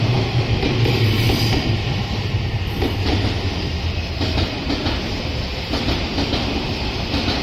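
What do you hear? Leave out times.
Odakyu Line electric commuter trains running past on the multi-track line.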